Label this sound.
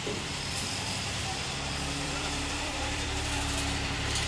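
vehicle engine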